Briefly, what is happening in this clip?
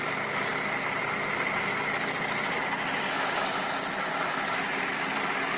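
Food processor motor running steadily as it churns cultured cream into butter.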